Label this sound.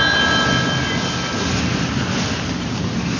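bell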